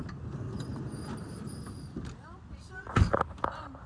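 Low rumbling handling and wind noise on a phone microphone, then a loud thump a little after three seconds in and a smaller one about half a second later.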